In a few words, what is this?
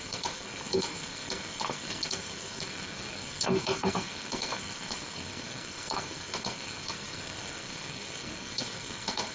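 computer mouse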